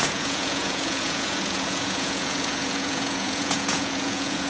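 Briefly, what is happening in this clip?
FS Shark 500 stacker running while feeding cigarette-pack blanks.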